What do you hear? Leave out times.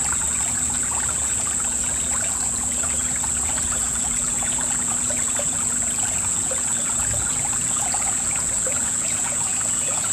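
Shallow river water trickling and babbling over stones, steady throughout, with a continuous high-pitched insect buzz.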